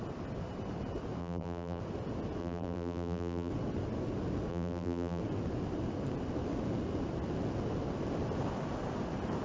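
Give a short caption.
Steady rush of wind and tyre noise from driving at speed, with wind on the microphone.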